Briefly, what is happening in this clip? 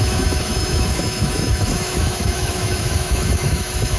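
Cordless drill driving a screw into the flange of a brass garboard drain in a fiberglass boat hull.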